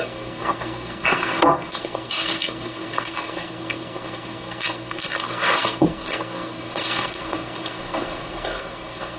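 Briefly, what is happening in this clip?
Close-up eating sounds of bread spread with apple jam and topped with cheese: bites and chewing with small crunches of the crust.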